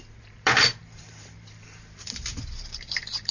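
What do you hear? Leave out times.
Kitchen utensil handling: a dozen or more separate sharp clinks and knocks of glass, bottles and a spoon against a glass measuring cup as sauce ingredients are added, over a steady low hum.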